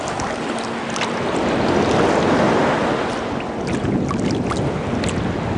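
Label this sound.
sea waves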